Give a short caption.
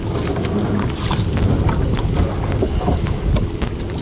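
Wet gillnet being hauled aboard and heaped onto a plastic tarp: scattered small clicks and patters of net and dripping water over a steady low rumble of the boat's motor and wind on the microphone.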